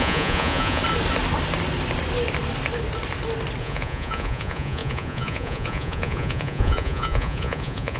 Suffex Green Lane, GA - Water Dripping After Downpour
A recording made on a gloomy, miserable day. You can hear water dripping from the roof of the apartment and dripping into a large puddle near a rain gutter. Some of the water also hits a metal container kept near the side of the house, which produces a characteristic "clink" sound. Recorded on a patio with Tascam Dr-22WL.